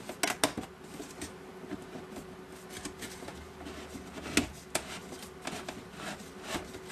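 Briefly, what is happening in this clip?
Metal ductwork and flexible aluminium duct being handled and fitted, with many light clanks and knocks over a steady hum.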